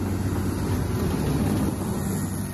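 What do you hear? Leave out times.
John Deere 770G motor grader's diesel engine running as it plows snow, with a broad scraping rush from the blade pushing snow along the road.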